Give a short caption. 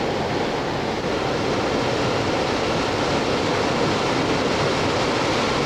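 Bow wave of a passing cargo ship: water rushing and splashing steadily as the hull pushes through the canal.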